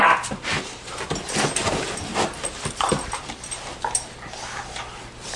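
German shorthaired pointers play-fighting: two loud, sharp barks right at the start, then quieter whines and scuffling as the dogs tussle on the bed.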